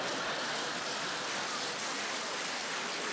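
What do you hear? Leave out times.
Studio audience applauding steadily after a punchline, a dense even clapping that holds at one level until the comedian speaks again.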